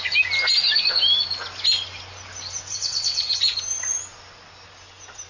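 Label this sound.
bird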